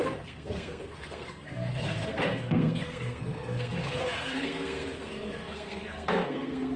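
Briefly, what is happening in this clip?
Tap water running and splashing in a kitchen sink during dishwashing, with dishes and a steel cooking pot knocking against the sink.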